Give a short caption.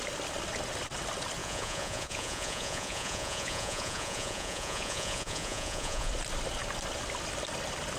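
Spring water trickling and running over rocks in a steady stream.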